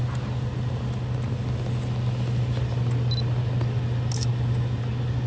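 Engine of an open hunting vehicle idling with a steady low hum.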